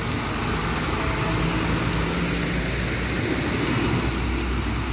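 Auto-rickshaw engine idling steadily, with street traffic around it.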